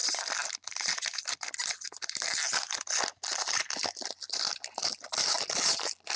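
Trading card pack wrapper crinkling and tearing as it is opened by hand, with cards sliding against each other: a run of rustling bursts with short breaks.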